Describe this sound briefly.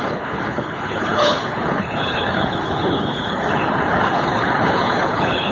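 Busy city road traffic: buses, auto-rickshaws and cars running in a steady din, with short horn toots now and then.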